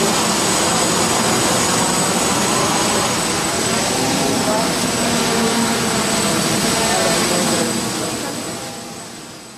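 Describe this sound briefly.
Multirotor quadcopter flying, its electric motors and propellers giving a steady high whine, with people talking in the background.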